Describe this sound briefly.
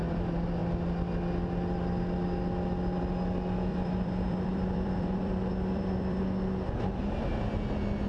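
Fun Cup race car engine heard from inside the cockpit, held at high revs for long stretches.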